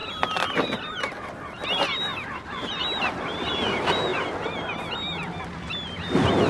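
Seashore ambience: many seabirds calling in quick, overlapping short cries, with a wave washing in about six seconds in.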